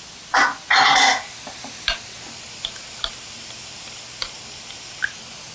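Kitchen handling sounds: a short scraping rustle about a second in, then scattered light clicks of bowls and utensils, and a couple of ringing clinks near the end.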